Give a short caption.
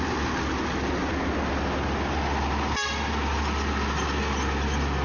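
Heavy diesel trucks running past on a highway, with engine noise and tyre noise, and truck horns sounding at times.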